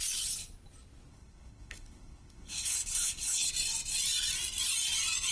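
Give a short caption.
Knife blade being sharpened on a Naniwa Professional 600-grit whetstone.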